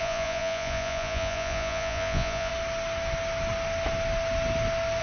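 Pressure washer running steadily, its spray hissing on a motorcycle as it is washed, with a constant high-pitched whine from the machine.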